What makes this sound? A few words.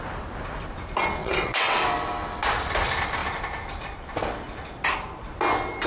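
metal gate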